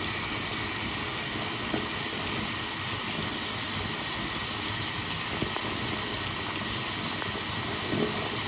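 Bathroom sink faucet running in a steady stream, the water splashing over a hand and into the basin with an even hiss.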